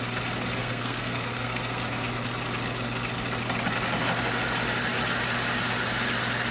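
Atlas metal lathe running under power and turning a metal bar: a steady motor and drive hum with cutting noise that grows louder about three and a half seconds in. The tool is throwing a long stringy chip that it is not breaking.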